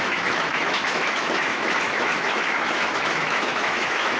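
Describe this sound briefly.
Sustained applause from a concert audience, many hands clapping at once. It starts abruptly and holds steady.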